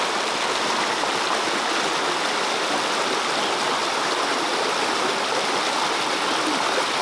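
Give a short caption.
Steady rush of a flowing stream, an even wash of water noise.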